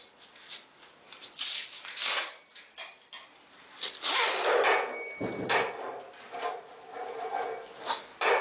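Nylon webbing straps being threaded and pulled through small scuba weight pockets, rustling and scraping, with repeated sharp knocks and clatter of the metal harness hardware against a table.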